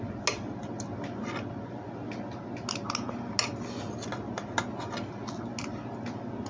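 A spoon clicking and scraping against a rice cooker's inner pot as rice is scooped, a string of short, irregular taps over a steady low background hum.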